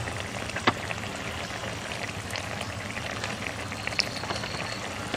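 Thick taro-leaf and small fish curry simmering and bubbling in an iron kadai over a stick fire, with scattered small pops and one sharper crack about half a second in.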